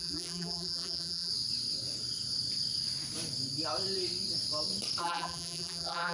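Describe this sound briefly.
A steady, high insect trill, like crickets chirping, runs throughout.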